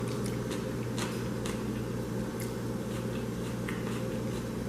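A person chewing crisp pickled beets, faint scattered crunches over a steady low hum.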